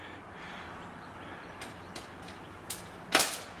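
Senco pneumatic nailer firing: a few sharp separate pops spaced roughly half a second to a second apart in the second half, the loudest a little over three seconds in.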